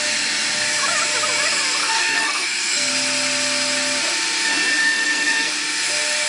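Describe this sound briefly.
CNC router cutting wood: a loud, steady high whine over the hiss of the cutter.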